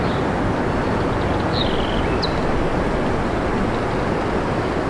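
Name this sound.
wind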